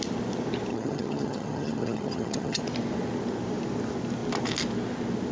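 Metal tweezers handling small brass lock pins from a disassembled lock cylinder, giving a few faint, sharp clicks over a steady low room hum.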